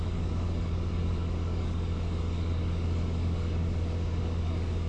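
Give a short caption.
Helicopter engine and rotors heard from inside the cabin: a loud, deep, steady drone that holds level throughout.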